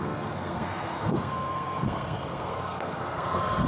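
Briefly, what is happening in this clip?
Engine running steadily at a constant pitch.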